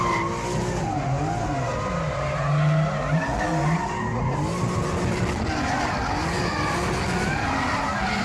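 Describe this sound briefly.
Nissan Silvia S15's swapped 2JZ-GTE turbo straight-six, heard from inside the cabin while drifting: the revs rise and fall again and again with the throttle.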